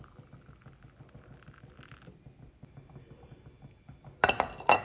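A metal teaspoon clinking against a ceramic mug while stirring: a quick run of bright, ringing clinks about four seconds in, after a few seconds of only faint background noise.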